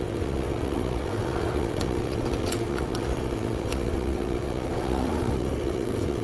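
Steady mechanical hum with a low rumble and several fixed tones, like a running machine in the background, with a few faint light clicks.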